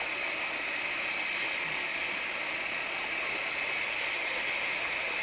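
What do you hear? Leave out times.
Electric kitchen grinder blending a fresh mango chutney of mango, pepper, garlic and sugar.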